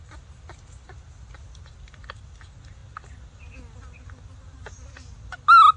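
Two short, loud, wavering animal calls about half a second apart near the end, the second starting higher and falling, over faint scattered clicks.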